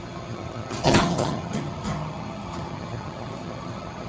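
A door being moved: a short scraping rattle about a second in, then a few lighter clicks.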